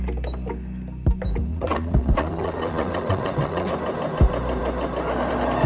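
Janome Memory Craft 6700P sewing machine stitching a straight seam through cotton, its needle mechanism running with a fast, even clatter that speeds up and grows louder as it is run up toward its top speed of 1,200 stitches a minute.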